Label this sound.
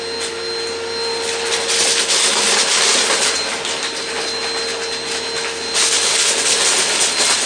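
vacuum cleaner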